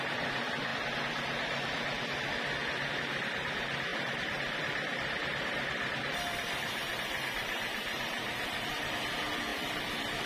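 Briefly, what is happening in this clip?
Band sawmill running steadily, its blade ripping lengthwise through an acacia beam.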